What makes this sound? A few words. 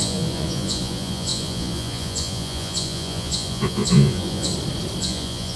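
insect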